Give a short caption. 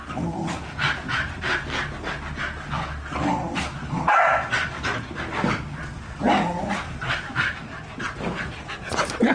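Shetland sheepdog barking in loud, separate bursts at its own reflection in a mirror, panting hard in between.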